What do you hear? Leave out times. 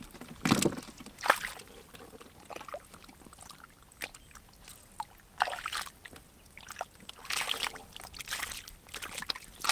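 Hands splashing and sloshing in shallow muddy water while grabbing at fish, in irregular bursts, with a few heavier splashes.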